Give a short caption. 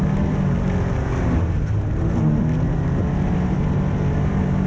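Snowmobile engine running under way, its pitch rising and falling again and again as the throttle is worked, heard close up from the rider's seat.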